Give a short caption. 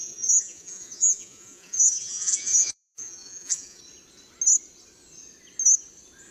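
Hawfinch calling.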